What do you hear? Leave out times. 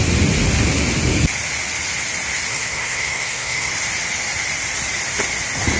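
Heavy rain falling steadily.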